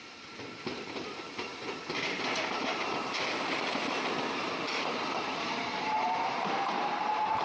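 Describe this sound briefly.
Toei 8800 series tram car approaching and passing close by, growing louder, its wheels clicking sharply over the rail joints.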